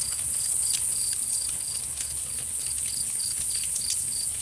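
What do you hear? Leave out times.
Night ambience: a cricket chirping in a steady pulsed trill over a high insect drone, with scattered sharp clicks and a low steady rumble.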